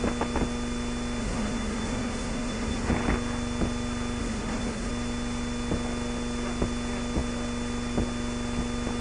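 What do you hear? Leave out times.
Low, steady electrical hum with scattered faint clicks and crackles at irregular moments, the background noise of an old film soundtrack with no other sound on it.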